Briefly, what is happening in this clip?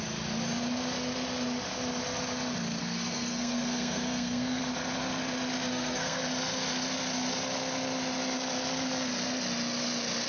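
Chevrolet Silverado's Duramax turbo-diesel pulling a sled at full throttle.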